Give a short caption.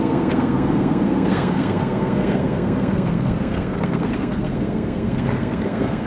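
Ambient sound out on the water: motorboat engines running, with wind and waves.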